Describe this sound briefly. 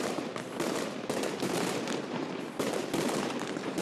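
Aerial fireworks display: a dense, continuous barrage of bangs from shells bursting overhead.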